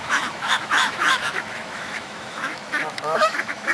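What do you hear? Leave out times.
A flock of mallard ducks quacking, many short calls in quick succession and overlapping.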